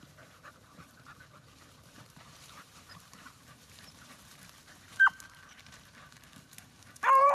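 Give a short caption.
Beagles baying.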